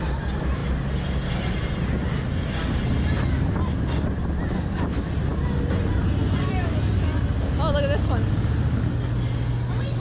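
A steady low machine drone of amusement ride machinery, with the chatter of a crowd and a few raised voices over it, one standing out about two-thirds of the way in.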